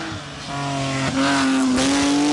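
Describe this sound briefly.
Rally car engine revving hard through the gears, its pitch climbing and dropping back with each shift.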